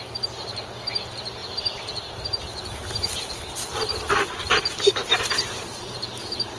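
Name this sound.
wolf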